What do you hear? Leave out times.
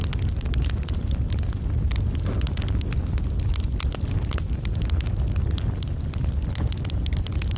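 Wood fire burning, crackling and popping with many irregular sharp snaps over a steady low rumble.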